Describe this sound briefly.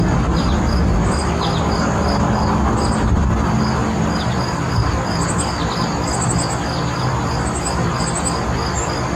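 Insects chirping in a steady run of rapid, evenly spaced pulses at two high pitches.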